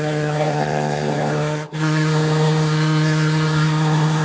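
Small boat's outboard motor running at a steady speed: an even, unchanging hum, broken off for a moment about two seconds in.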